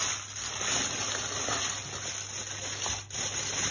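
Aluminium foil crinkling and rustling as hands press and fold a sheet over a roasting tray. It breaks off briefly a little after three seconds in.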